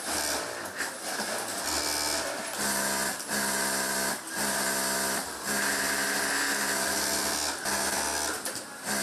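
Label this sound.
sewing machine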